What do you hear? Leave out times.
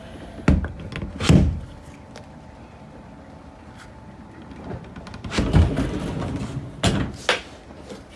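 Travel-trailer cabinet and closet doors being opened and shut by hand: a few sharp knocks.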